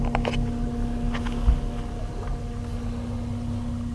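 Minn Kota Ultrex 112-lb-thrust bow trolling motor running under autopilot, a low steady hum as it pulls the boat toward a GPS waypoint against a stiff current. A soft thump comes about one and a half seconds in.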